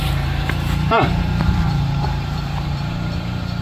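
Gas-engine pressure washer running steadily at a low level, a constant engine hum.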